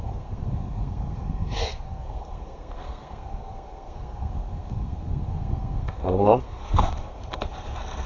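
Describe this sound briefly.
Wind rumbling on the microphone, with a few brief wavering pitched sounds.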